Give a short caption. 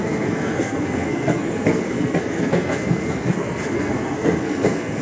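Southern Class 377 Electrostar electric train running past at speed, its steel wheels giving a steady, irregular clatter over the rail joints as the carriages go by.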